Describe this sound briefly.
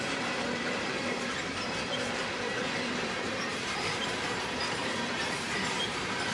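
Freight train of tank cars rolling past at steady speed: a continuous rumble of steel wheels on the rails with a rhythmic clickety-clack over the rail joints.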